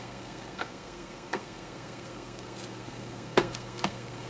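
A few faint, sharp plastic clicks as a flat-blade screwdriver pries at the seam of an ASUS EP121 tablet's plastic back cover to release its retaining tabs, the sharpest click about three and a half seconds in.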